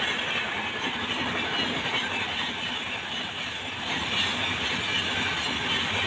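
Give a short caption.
Express train of LHB passenger coaches passing at speed: a steady rush and rumble of wheels on rails with rail-joint clatter.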